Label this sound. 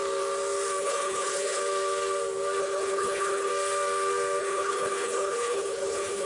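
steam whistle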